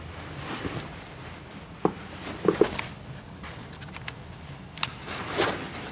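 Handling noise from a handheld camera moved about against a window: scattered light clicks and taps, a sharp double tap about two and a half seconds in, and a short rustle near the end.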